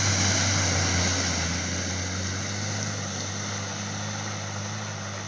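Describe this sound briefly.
A Nissan Patrol 4x4's engine running under load as it ploughs through deep mud and puddles, its tyres churning and splashing.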